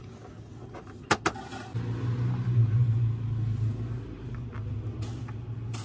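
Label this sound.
eraser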